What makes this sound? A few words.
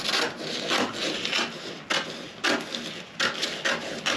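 scissors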